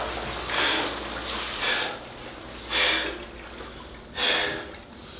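A man breathing hard in an ice bath, taking several forceful breaths about a second apart: gasping from the shock of the cold water.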